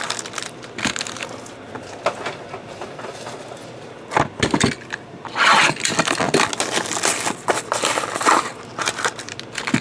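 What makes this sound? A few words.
plastic wrapper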